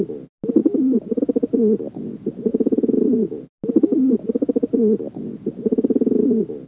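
Feral rock pigeons cooing: low, throaty, warbling coos repeated over and over, with short silent breaks about every three seconds.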